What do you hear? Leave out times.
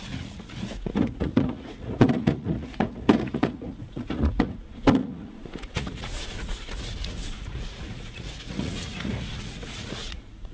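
Posters being pasted onto a street hoarding: a paste brush swishing over wet paper, paper rustling, and scattered knocks and footsteps.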